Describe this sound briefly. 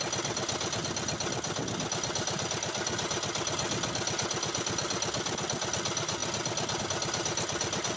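Outrigger fishing boat's engine running steadily, with a fast, even chugging rhythm.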